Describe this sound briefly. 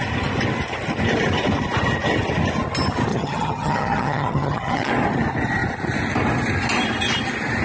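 Heavy vehicle engines running in a steady low rumble.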